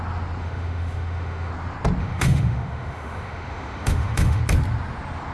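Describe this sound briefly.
A soft-faced mallet tapping metal roof trim molding down onto a car's vinyl top. There are about nine sharp taps in quick groups of two or three.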